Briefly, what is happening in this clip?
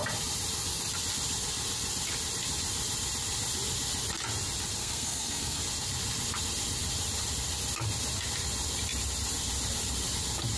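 Steady hiss with scattered light clicks and taps as a flat pry tool works around the edge of the crankshaft front oil seal on an Isuzu 4HF1 diesel engine.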